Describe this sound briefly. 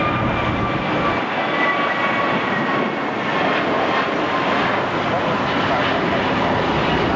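Airbus A321 jet airliners climbing out after takeoff: a loud, steady engine roar with a whine that slides down in pitch as the jet passes.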